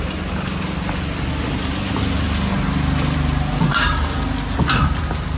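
Two sharp clinks or knocks about a second apart, the first the louder, over a steady low hum.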